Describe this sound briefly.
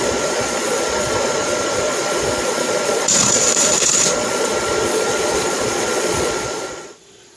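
Metalworking on steel rod.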